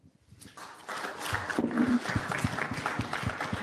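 Audience applauding, the clapping building up about a second in and then holding steady.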